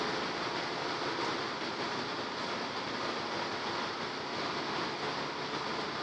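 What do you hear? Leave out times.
Loud, steady din of running machinery in a bulk carrier's engine room: an even wash of noise with faint steady hums underneath.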